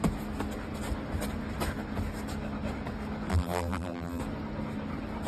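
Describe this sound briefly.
A dog moving about at a wire pet cage: a few faint, scattered taps and light scratching over a steady low hum.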